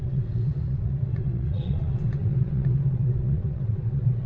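Steady low rumble of road traffic, with a few faint clicks and a brief higher tone about two seconds in.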